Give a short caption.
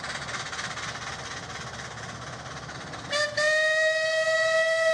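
Miniature steam locomotive's whistle.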